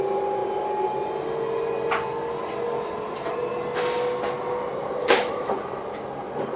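Electric passenger train heard from inside the driver's cab: a steady motor whine whose pitch creeps up slightly, over running noise. Three sharp clicks come through, the loudest about four and a half seconds in.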